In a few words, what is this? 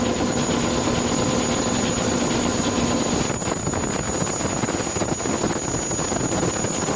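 machinery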